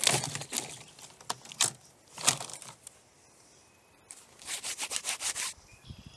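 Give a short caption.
Birch logs and branches being dropped into a wooden yard cart.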